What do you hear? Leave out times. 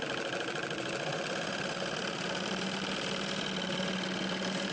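SAHL CM-1430 diver-suit blindstitch machine running, stitching a seam in neoprene wetsuit fabric.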